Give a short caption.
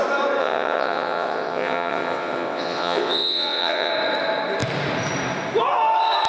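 Indoor futsal game in a large, echoing sports hall: the ball being kicked and bouncing, short high squeaks of sneakers on the court floor, and players shouting to each other.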